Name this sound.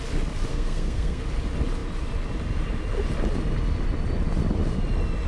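wind noise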